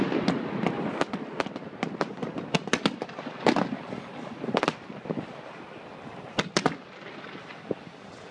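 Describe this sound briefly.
Aerial fireworks display going off in rapid succession.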